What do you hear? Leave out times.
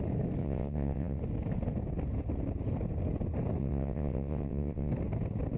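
A Yamaha FJ-09's three-cylinder engine running steadily on the road, largely covered by loud rushing wind noise on the microphone at road speed.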